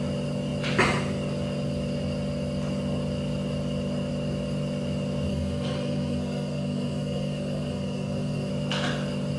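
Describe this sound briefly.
A handful of short clicks and knocks, about five spread out, as a screwdriver and plastic office-chair parts are handled during assembly, over a steady low hum.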